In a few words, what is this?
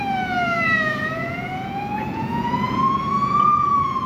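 siren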